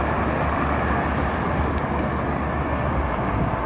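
Wind buffeting the camera microphone on an open rooftop: a loud, steady low rumble with no break.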